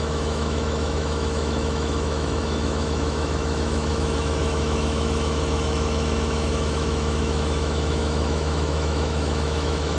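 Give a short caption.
Kubota BX2380 compact tractor's three-cylinder diesel engine running steadily under load, driving the front-mounted BX2816 snowblower as it throws snow.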